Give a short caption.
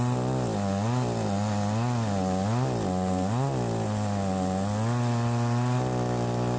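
Gasoline chainsaw cutting through a thick oak log, running under load. Its engine pitch keeps rising and falling as the chain bites into the wood.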